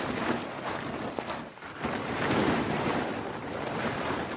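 A large plastic tarp rustling and crinkling as it is pulled and folded up by hand, in irregular swells of noise.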